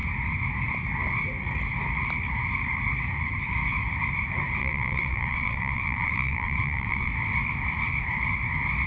Soundscapes > Nature
Nature recording in the redwoods using Tascam dr-05 field recorder